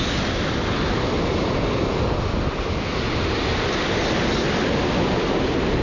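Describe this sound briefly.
Ocean surf breaking and washing around the legs, with steady wind buffeting the microphone.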